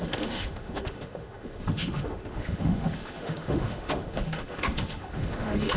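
Wind buffeting the microphone and water around a small fishing boat at sea, with scattered short knocks and clicks on board.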